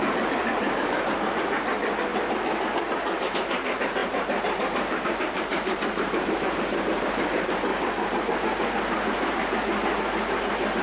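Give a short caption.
Steam locomotive working a passenger train, its exhaust beating in a fast, steady rhythm without a break.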